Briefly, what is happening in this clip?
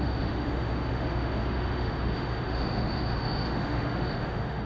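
A column of tracked tanks and military trucks on the move: a steady low engine rumble with faint high squeaks coming and going.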